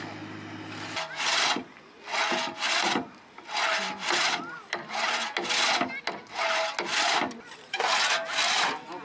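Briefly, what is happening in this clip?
Long two-man pit saw ripping a hardwood log lengthwise.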